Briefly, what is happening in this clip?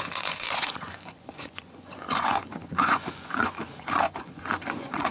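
Close-miked bites of bark chocolate topped with crisp dried orange slices.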